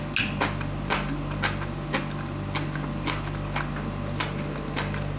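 A person chewing a mouthful of noodles with her mouth closed: faint clicks of the chewing, about two a second.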